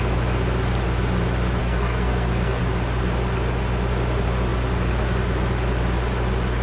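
Steady low electrical hum with an even fan-like hiss, from the portable electric burner running under the pan.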